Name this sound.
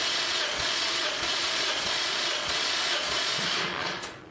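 engine starter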